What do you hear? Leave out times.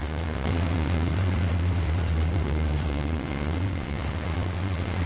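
Stretch film shredding line running: the shredder and its conveyors make a steady industrial drone with a strong, constant low hum.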